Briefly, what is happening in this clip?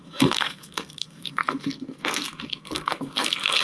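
Stiff plastic Yu-Gi-Oh card packaging being crinkled and torn open by hand, in irregular bursts of crackling.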